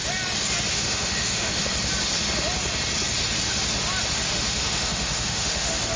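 Bell UH-1 Huey helicopter running close by, its rotor giving a fast, steady chop with a thin high whine over it, loud and unbroken.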